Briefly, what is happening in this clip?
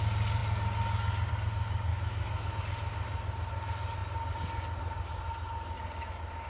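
A freight train rolling past with a steady low rumble of wheels on rail.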